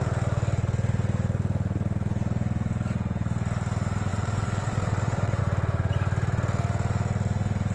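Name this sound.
tractor engine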